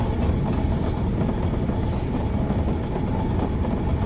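Car idling, heard from inside the cabin at a drive-thru window: a steady low rumble with a faint steady whine.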